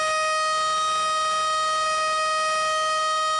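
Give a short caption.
Tornado warning siren holding one steady wailing tone, boosted to the point of harsh clipping distortion and extremely loud.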